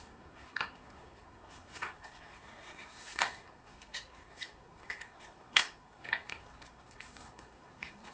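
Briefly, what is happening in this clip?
A sheet of printed paper being folded and creased by hand into a paper aeroplane: faint, irregular crackles and crisp snaps as the folds are pressed, with soft rustling between.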